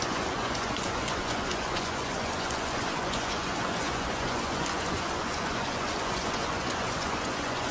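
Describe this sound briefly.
Steady rain, an even patter with many small scattered drop ticks that does not change throughout.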